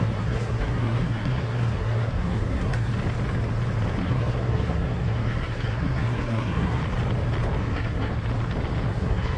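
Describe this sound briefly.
Steady wind noise buffeting the microphone of a camera carried on a moving bicycle, a constant low rumble with no breaks.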